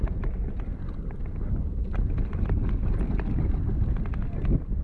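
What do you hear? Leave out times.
Mountain bike descending a rough dirt trail at speed: a steady rumble of wind on the microphone, with the bike rattling and knocking over the bumps in many short, sharp clicks.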